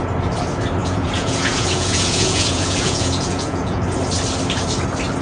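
Water from a wall tap running and splashing into a plastic bucket, swelling in the middle and easing off near the end.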